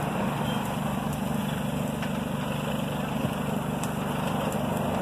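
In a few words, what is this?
small engine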